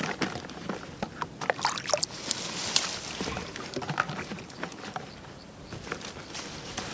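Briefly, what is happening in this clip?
Shallow muddy water sloshing and splashing as someone wades and works with his hands in it.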